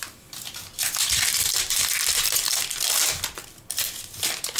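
Plastic wrapper of a Panini football card retail pack being torn open and crinkled. The crinkling starts about a second in and runs for a couple of seconds, then comes back in a few short crinkles near the end.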